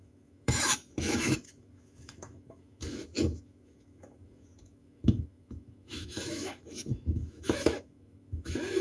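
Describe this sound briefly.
Knife cutting a fresh cucumber on a plastic cutting board.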